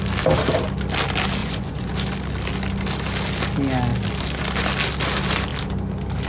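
Crinkling and rustling of a thin clear plastic bag wrapped around a laptop charger as it is handled and turned over in the hands, in irregular crackles.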